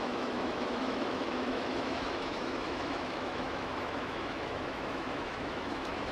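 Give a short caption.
A long G scale model freight train's cars rolling past on the track: a steady, dense clatter of many wheels, almost a hiss.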